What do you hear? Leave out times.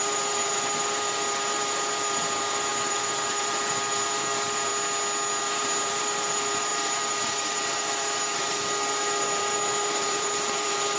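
Simoniz 1800 PSI / 1.4 GPM electric pressure washer running steadily: a constant motor-and-pump hum with several held tones, over the hiss of the water jet striking concrete.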